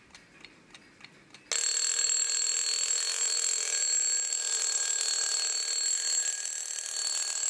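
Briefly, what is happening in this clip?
Vintage Kienzle mechanical wind-up alarm clock ticking.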